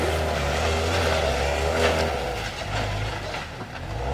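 Off-road buggy's engine revving hard through a muddy race track, its pitch rising and falling as the throttle changes, easing off a little around four seconds in.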